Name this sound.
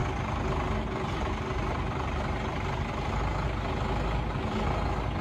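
truck engine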